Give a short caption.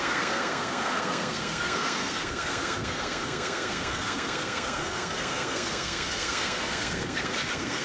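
A train passing at close range.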